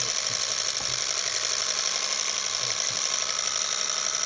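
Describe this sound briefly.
Film projector running steadily: an even mechanical whirr with a strong high hiss.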